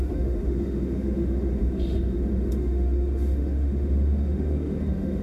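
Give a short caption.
Car engine and road rumble heard from inside the moving vehicle. The low rumble is steady, and the engine note climbs and drops several times as the car speeds up and slows.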